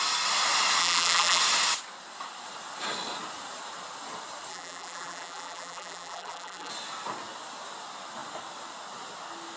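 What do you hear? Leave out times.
Steam tank locomotive (LNER Class Y7 0-4-0T No. 985) letting off steam: a loud, steady, high hiss that swells slightly.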